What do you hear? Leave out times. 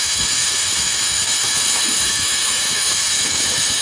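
Refrigerant gas hissing steadily as it is vented from a 4-ton ducted air conditioner to release the system's pressure.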